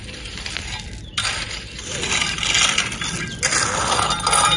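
A rake dragged through fine crushed gravel, a gritty scraping and rattling of stones that grows busier about one and a half seconds in.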